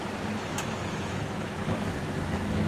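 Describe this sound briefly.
Open-air zoo tram running, heard from on board: a steady engine drone with road and wind noise.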